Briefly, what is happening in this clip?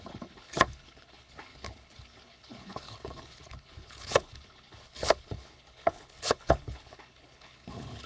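Kitchen knife slicing a banana stem on a thick wooden chopping block: irregular sharp knocks as the blade cuts through and strikes the wood.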